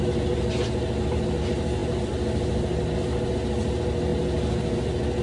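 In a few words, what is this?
machine hum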